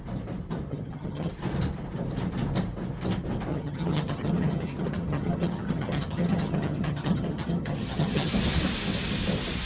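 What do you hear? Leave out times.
Water-powered corn mill at work, its undershot water wheel driving the iron gearing and millstones: a steady low rumble with constant irregular clatter and knocking.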